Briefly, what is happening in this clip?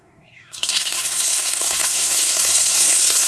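Bánh xèo frying in a hot pan.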